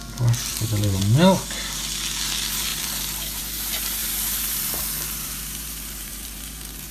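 Pastry cases sizzling on the hot plates of an electric pie maker: a steady, even hiss.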